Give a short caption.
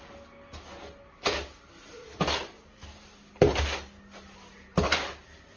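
Thick mortar being mixed by hand.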